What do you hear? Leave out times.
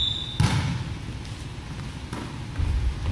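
Volleyball being struck and bouncing on a wooden gym floor.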